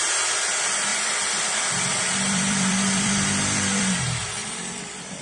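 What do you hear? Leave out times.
Modern M-2300B electric angle grinder running unloaded at full speed with a steady whine, just switched on after a fault in its power cord was repaired.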